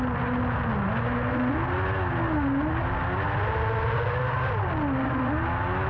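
Kart cross engine heard from inside the cockpit, racing on a dirt track: the revs dip sharply about a second in and again about five seconds in, climbing back each time as the throttle is reopened, over a constant low rumble.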